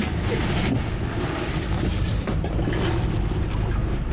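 Wind buffeting the microphone, a steady rumbling rush, with a few light knocks about a second in and twice more near the middle.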